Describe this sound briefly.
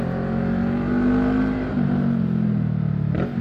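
Motorcycle engine heard from the rider's seat while under way, its pitch rising and falling several times with the throttle, over a low wind rumble on the microphone.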